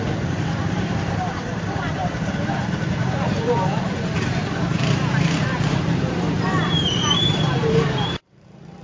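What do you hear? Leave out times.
Busy street sound: people talking in the background over the steady hum of a running motor vehicle engine.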